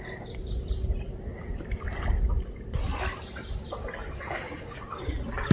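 Lake water lapping and dripping around a kayak, with small splashes. One low thump near the end is the loudest sound.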